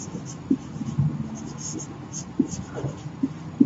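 Whiteboard marker writing on a whiteboard: faint, short strokes coming irregularly as letters are formed.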